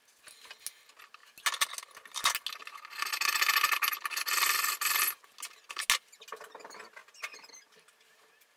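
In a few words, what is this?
rotary tool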